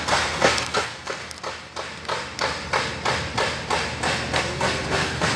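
An even run of sharp knocks or thuds, about three a second.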